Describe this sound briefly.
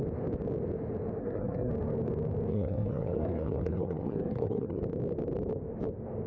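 Storm noise on the open deck of a longline fishing boat: a loud, steady rumble of wind on the microphone and waves breaking over the deck, with a steady machinery hum beneath it.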